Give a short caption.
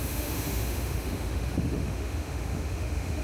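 São Paulo Metro electric train slowing to a stop at an underground platform.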